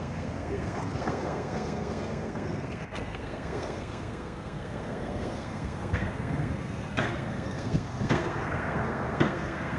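Wind buffeting the microphone over a steady rush of water, broken by a few short knocks toward the end.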